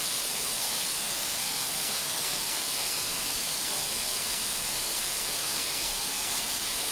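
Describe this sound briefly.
Waterfall: water falling and splashing in a steady, unbroken hiss, strongest in the higher pitches.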